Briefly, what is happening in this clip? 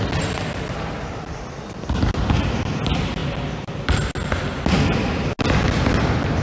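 Several basketballs bouncing on a sports hall floor in overlapping, irregular thuds as players dribble and pass during a drill, echoing in the large hall.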